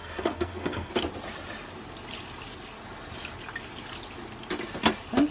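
Hot water tap running a thin stream into a stainless steel sink, with a few clatters of metal-framed air conditioner filters being shifted in the sink, around a second in and again near five seconds.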